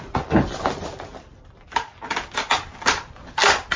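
Clicks and clacks of a Howa Type 89 rifle replica being handled in a fast reload drill: a quick cluster of knocks at first, then, after a short pause, a series of sharp separate clacks, the loudest near the end as the reload finishes.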